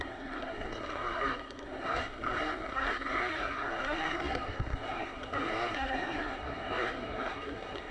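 50cc automatic two-stroke motocross bike engine, heard from onboard, rising and falling in pitch as the rider opens and eases the throttle. A few knocks come about halfway through.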